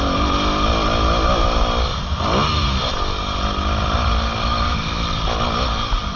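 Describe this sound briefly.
Motocross bike engine revving up and dropping back again and again, as when riding through the gears on a track.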